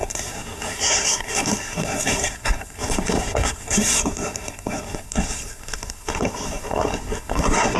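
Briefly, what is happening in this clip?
Seal stickers being picked and peeled off a Nexus 7 tablet's retail box: irregular scratching, clicks, tearing and crinkling.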